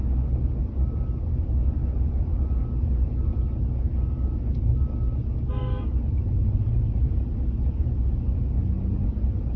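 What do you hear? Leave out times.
Steady low rumble of road traffic and the idling vehicle, heard from inside the cab at a busy intersection.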